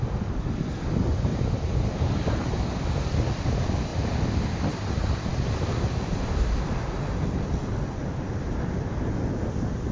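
Wind buffeting the microphone over small waves breaking and washing up a gravel beach, a steady low rumble with the hiss of the surf.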